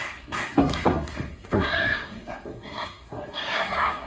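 Two heavy thumps about a second in, then high-pitched women's voices shouting and calling out, echoing in a large hall.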